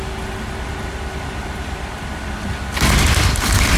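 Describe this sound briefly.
A bus moving through city streets, heard from inside.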